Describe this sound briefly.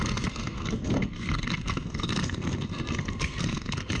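Continuous noisy rumble of movement over an asphalt path, with irregular knocks and wind buffeting the microphone.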